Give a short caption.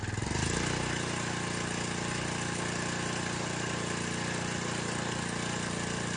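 Hangkai 4 hp four-stroke outboard motor, a Honda GXV50 clone with a homemade exhaust muffler pipe, pull-started warm without choke. It catches at once and runs steadily, its speed shifting a few times.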